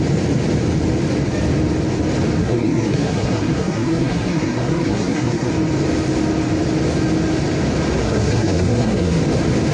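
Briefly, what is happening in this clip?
Steady engine drone and tyre rumble of a vehicle driving on a highway, heard from inside the cab.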